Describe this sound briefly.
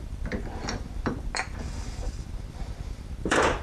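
Scattered metal clicks and knocks of a 5C collet spindle adapter being worked loose and pulled out of a lathe spindle through a four-jaw chuck.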